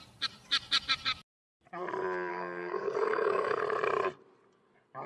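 Helmeted guineafowl calling in a fast run of sharp, short notes, about six a second, that stops after about a second and a half. After a brief gap comes a long pitched animal call lasting about two and a half seconds, and a second one begins about four and a half seconds in.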